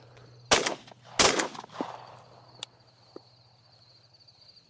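Two shotgun shots under a second apart, fired at a passing dove by two hunters shooting almost together; the second rings on briefly.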